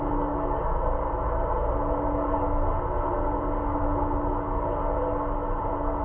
Utena, Lithuania, bridge listening
small river evening listening through the railings of the bridge. recorded with geophone